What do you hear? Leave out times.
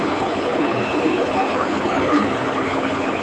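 3D printer running a print.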